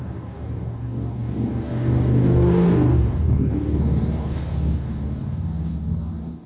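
A motor vehicle's engine running close by. It grows louder to a peak about two and a half seconds in, then eases off and drops away sharply near the end.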